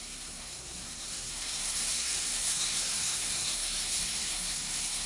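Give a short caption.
MerCruiser 7.4L V8 stern-drive engine idling steadily, with a low even hum.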